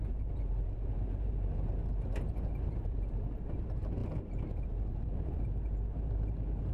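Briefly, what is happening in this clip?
Willys CJ-3B Jeep driving, its engine running steadily with a thin whine slowly rising in pitch.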